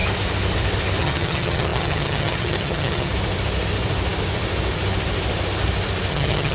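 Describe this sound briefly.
A working rail ballast-cleaning machine and its train passing at close range: a steady, heavy rumble with a rushing noise as the machine digs out and throws the track ballast.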